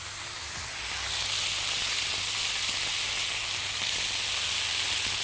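Steak pieces and sliced onions sizzling in a hot frying pan, the sizzle swelling over the first second or so and then holding steady.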